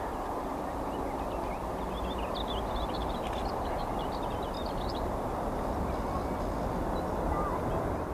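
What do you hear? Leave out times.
The CFM56-7 jet engines of a Boeing 737-700 running as the airliner rolls out along the runway after touchdown: a steady rumble.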